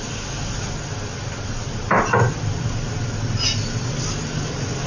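Two quick clinks of kitchenware, a spoon and dishes at the stove, about two seconds in, over a low steady hum.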